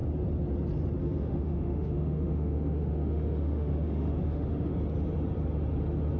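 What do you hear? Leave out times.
Airbus A321-200 jet engines at takeoff thrust, heard inside the passenger cabin as a loud, steady roar over a heavy rumble during the takeoff roll.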